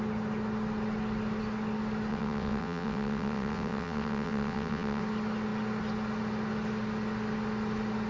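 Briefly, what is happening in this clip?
A steady machine hum throughout.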